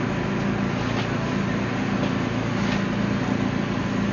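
An engine running steadily, a constant low drone, with two faint clicks about a second in and near three seconds.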